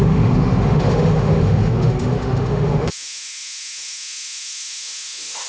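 Car engine revving hard under load, cutting off abruptly about two and a half seconds in. A steady hiss follows, with a few light knocks near the end.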